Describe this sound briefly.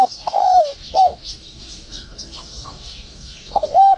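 Spotted dove cooing in short phrases of three or four low coos.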